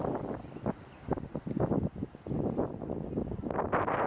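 Wind buffeting the camera's microphone: a gusty rumble that rises and falls unevenly.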